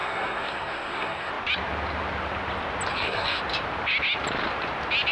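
Small songbird calling at a feeder: short calls in quick groups of one and a half and two and a half, about four and five seconds in, with a couple of thin high chirps and a single click about one and a half seconds in.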